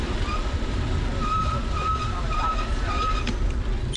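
Steady low rumble of wind on the microphone and tyres rolling over pavement while riding a bicycle. From about half a second to three and a half seconds in there is a faint thin squeal. Just before the end a clear high ringing tone with sharp clicks begins.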